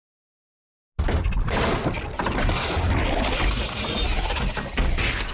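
Silence for about a second and a half, then a sudden, loud start of dense sci-fi sound-design effects for a motion-graphics intro, noisy and crackling over a heavy low rumble, which runs on steadily.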